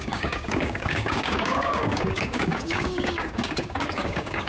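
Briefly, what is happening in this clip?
A crowded pen of young goats milling about: a dense, rapid clatter of small clicks and knocks, with a couple of faint bleats.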